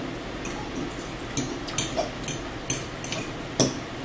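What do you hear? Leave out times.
Forks and spoons clinking and scraping against bowls while eating, in short irregular clicks, a few close together at times.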